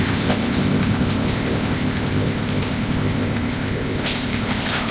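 Steady electric hum of aquarium pumps and filters. About four seconds in, water splashes and trickles as a fish bag is poured through a net into a bucket.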